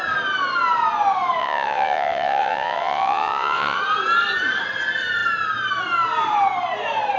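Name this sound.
police siren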